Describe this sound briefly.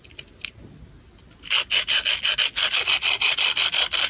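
Thin, crisp coconut crackers being handled and eaten.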